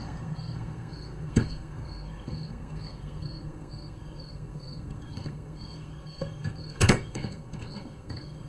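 High insect chirping, steady and even at about two chirps a second, over a faint low hum. A few sharp metal clicks come from pliers working on a chainsaw's carburetor linkage, the loudest about seven seconds in.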